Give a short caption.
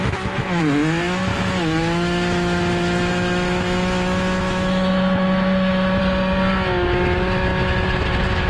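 BMW M3 F80's twin-turbo straight-six.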